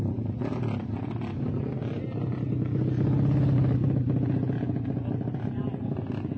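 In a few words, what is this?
motorcycle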